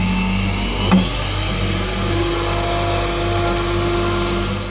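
Drill press motor running steadily while a small bit drills into a brass MIG welder contact tip held in a vise. There is one sharp click about half a second in, and the sound cuts off abruptly near the end.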